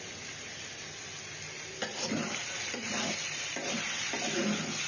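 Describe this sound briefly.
Shak (red leafy greens) frying and sizzling in an iron karahi over a lowered gas flame, stirred with repeated scraping strokes of a spatula against the pan.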